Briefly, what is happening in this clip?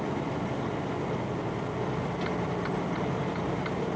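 Big-rig engine and road noise heard inside the truck's cab while cruising on the highway, a steady drone.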